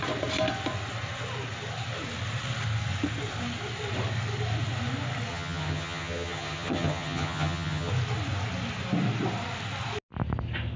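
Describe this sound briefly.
Steady hiss with scattered light clicks and knocks as the stainless steel steamer basket and nonstick inner pot of an electric cooking pot are handled.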